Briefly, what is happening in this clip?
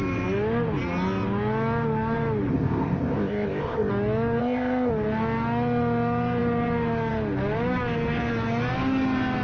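Ski-Doo 850 two-stroke snowmobile engine working hard in deep powder, its pitch constantly rising and falling as the throttle is worked on the climb.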